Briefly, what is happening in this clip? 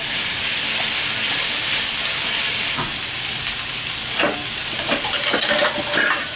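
Sliced cabbage and onion sizzling in a frying pan as they are stir-fried and tossed with long wooden chopsticks.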